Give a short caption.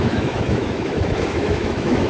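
Passenger express train pulling out and gathering speed.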